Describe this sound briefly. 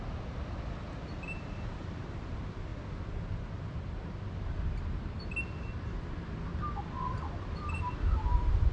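Short bird chirps scattered over a steady low rumble and hiss.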